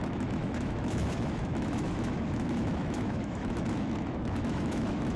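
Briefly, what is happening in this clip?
Loud fireworks display: aerial shells bursting and crackling in rapid, overlapping succession, an almost unbroken barrage of bangs.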